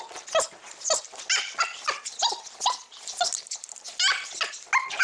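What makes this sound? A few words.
dog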